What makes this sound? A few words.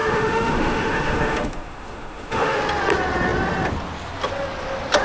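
winch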